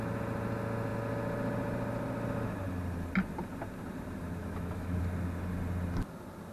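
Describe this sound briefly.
Diesel truck engine running as the truck drives.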